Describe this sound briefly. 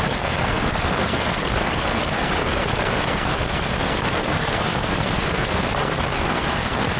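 Band sawmill running, its blade cutting lengthwise through a long, crooked rambutan log, a steady mechanical whir with sawing noise.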